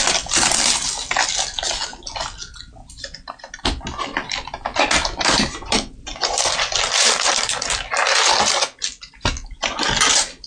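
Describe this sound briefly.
Trading cards and pack wrappers being handled.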